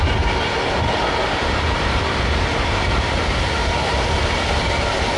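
Intermodal container freight train's wagons rolling past on the rails, a steady rumble of wheels on track.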